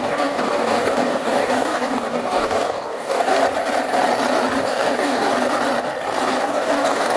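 Red plastic Lightning McQueen toy race car pushed back and forth by hand across a smooth floor, its plastic wheels rolling with a continuous whirring rattle that breaks off for an instant near the end.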